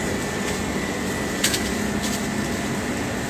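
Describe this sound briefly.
Steady hum of a convenience store's cooling, from air conditioning and glass-door drink fridges, with a faint thin high tone. A few light clicks.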